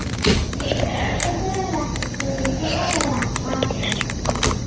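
Sharp plastic clicks of a partly taken-apart Tornado V3 magnetic speed cube as its loose pieces are handled and pressed back into place, the loudest about half a second in and others near one and a half and four and a half seconds.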